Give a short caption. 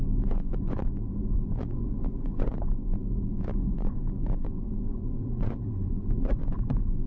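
Steady low rumble of small wheels rolling over a concrete sidewalk, with frequent sharp clicks and knocks throughout.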